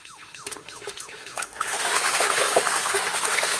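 Water in a plastic basin dripping and trickling, then about one and a half seconds in loud continuous splashing and sloshing as a plastic toy bus is scrubbed and swished back and forth under the water by hand.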